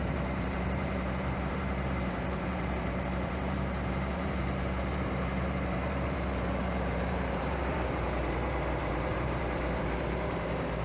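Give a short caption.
Ford TW-20 tractor's 6.6-litre six-cylinder diesel engine running.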